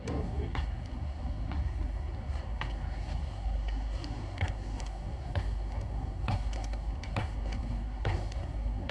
Sound effects > Natural elements and explosions
Koa walking on stone1
floor, stone, walking